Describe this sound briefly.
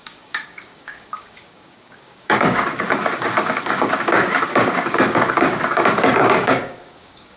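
A stirring stick working wallpaper paste in a plastic bucket, knocking and scraping against the sides as the paste swells and thickens.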